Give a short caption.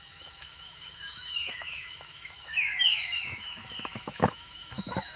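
Forest ambience: a steady high-pitched insect drone.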